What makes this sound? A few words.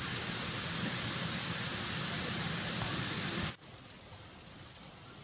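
insects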